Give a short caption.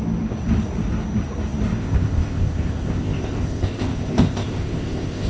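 Inside an R46 subway car running between stations: steady rumble of steel wheels on rail with a low hum, a thin high tone, and scattered clicks over the rail joints.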